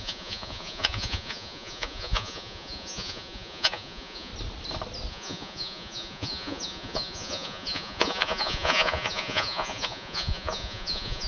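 A small songbird repeating a short, high, falling note over and over, about three times a second, from about four and a half seconds in. Sharp clicks and scuffs close to the microphone are the loudest sounds.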